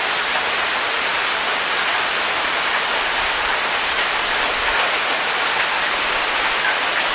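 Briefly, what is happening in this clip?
Steady rain falling, an even hiss.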